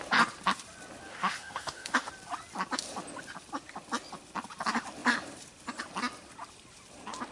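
Flock of domestic ducks quacking in short, scattered, overlapping calls, busiest in the first half and thinning out later.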